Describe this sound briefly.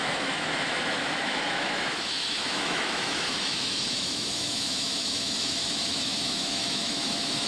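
ADAC air rescue helicopter starting up on the pad: its turbine engines spool up with a high whine that rises in pitch while the main rotor comes up to speed.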